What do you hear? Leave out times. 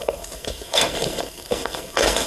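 Plastic shrink wrap crinkling and tearing as a Panini Stars and Stripes baseball card box is unwrapped and opened, in several stretches, with many sharp clicks and taps of the cardboard box and packs being handled.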